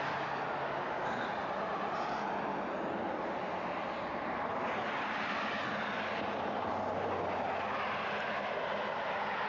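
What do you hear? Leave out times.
Road traffic passing on a multi-lane road, a steady rush of tyres and engines that swells as vehicles go by, loud enough to drown out talk.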